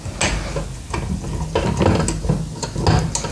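Small screws being driven by hand into a scale model car's wheel rim, the screwdriver making irregular light clicks and ticks, a few a second.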